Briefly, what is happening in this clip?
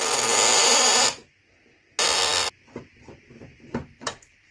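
M2 tap being turned by hand in a ratchet tap wrench, cutting a thread into an LGB G-scale turnout, squeaking and crunching as it cuts.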